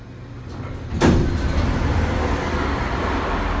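Automatic sliding car doors of a Kone-modernized hydraulic Hopmann elevator opening: a sudden clunk about a second in, a steady sliding noise, then a sharp knock near the end as they reach the open position.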